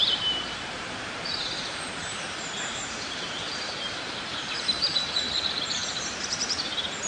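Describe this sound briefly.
Birdsong: many short chirps and whistles over a steady hiss of background noise.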